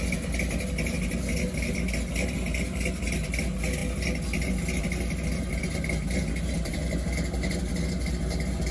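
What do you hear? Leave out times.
A 1979 Chevy C10's V8 engine idling steadily, just after being started.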